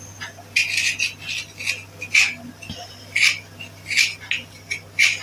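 Knife blade scraping the wet, chalky outer layer off a stone block in short strokes, about two a second, starting about a second in; the scraping removes the gritty surface layer.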